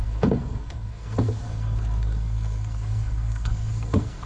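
Canoe paddle strokes: three short knocks and splashes about a second in, near two seconds in, and near the end, over a steady low rumble of wind on the microphone.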